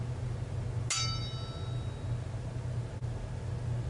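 A single sharp, bright ding about a second in, ringing briefly with several high tones, over a steady low background hum.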